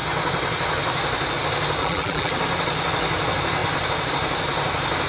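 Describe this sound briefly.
Small engine-driven water pump running steadily at constant speed, an even drone with a thin high whine over it.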